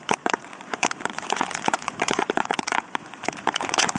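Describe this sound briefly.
Heavy rain falling, with many sharp, irregular taps of drops striking close by over a steady hiss.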